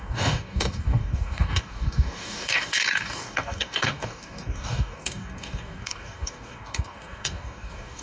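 Metal utensils clinking and scraping against a large glass jar of pickled tomatoes as it is opened and a tomato is fished out with a fork. The clinks come in a quick irregular string, loudest about three seconds in, over low handling knocks.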